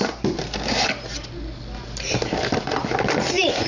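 Cardboard toy box being handled and opened: crinkling, rustling and light clicks of the packaging, with a short lull about halfway through.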